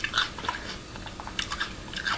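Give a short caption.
A person chewing crunchy raw sweet pepper close to the microphone, with irregular crisp crunches.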